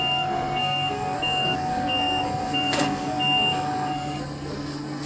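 Subway train door-closing warning: a run of about seven short high beeps, roughly one and a half a second, over a steady lower tone and the train's low rumble, ending about four seconds in. A single sharp click sounds midway.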